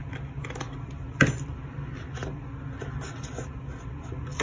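Small scissors snipping off the edge of a sticker strip on a paper planner page, with light clicks and paper handling. The sharpest snip comes about one and a half seconds in, another near the end.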